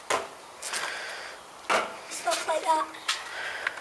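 Two sharp clacks from a stunt scooter, about a second and a half apart, as its deck is spun around the bars and knocks on brick paving.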